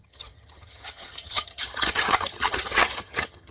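Foil trading-card pack wrapper being torn open by hand: a quiet rustle, then a dense run of crinkling and tearing from about a second in.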